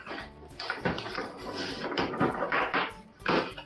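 A pack of AA batteries being torn open by hand: the packaging rustles and crackles, and the batteries click against each other, in a string of short bursts that are loudest near the end.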